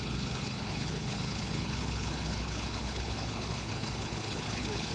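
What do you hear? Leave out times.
Small engine running steadily, driving a sugarcane juice crusher through a belt as stalks are fed through its rollers.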